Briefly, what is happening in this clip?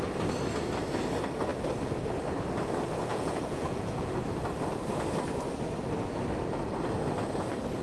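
R68A subway train pulling into an elevated station alongside the platform: a steady rumble of steel wheels on the rails with clicks over the rail joints.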